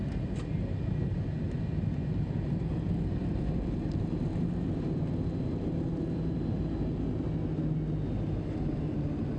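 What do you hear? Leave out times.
MD-80 airliner's cabin noise during the landing rollout: a loud, steady rumble of the rear-mounted Pratt & Whitney JT8D engines and the wheels on the runway.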